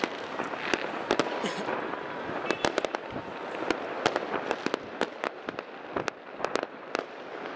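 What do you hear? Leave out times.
Skyscraper-mounted New Year fireworks going off in a dense, continuous barrage of overlapping bangs and crackles.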